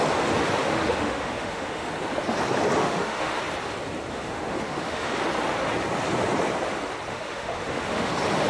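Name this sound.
ocean waves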